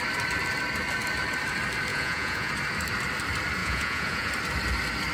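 Model double-stack container train's well cars rolling past on the track: a steady, fairly high rolling hiss of wheels on rail.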